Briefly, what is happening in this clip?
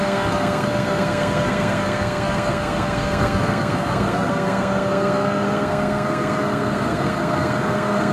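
Triumph Daytona 675's inline three-cylinder engine through an Arrow aftermarket exhaust, running at a steady cruising speed with an even engine note, mixed with wind rush on the onboard microphone.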